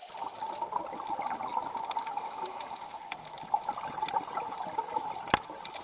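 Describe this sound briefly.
Underwater sound picked up through a small camera's waterproof housing.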